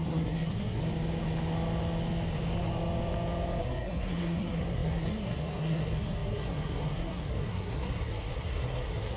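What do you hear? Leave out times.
Yamaha YZF-R6's inline-four engine runs steadily at low revs.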